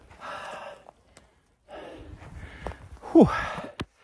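A man breathing out hard twice, then a short "hoo" falling in pitch near the end, the sound of effort while working a rubber boat past fallen trees on the river.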